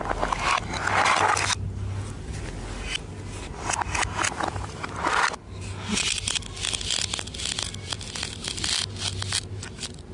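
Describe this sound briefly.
Hard plastic toy fruit and vegetable pieces handled in the hands: scattered clicks, knocks and scraping of plastic on plastic.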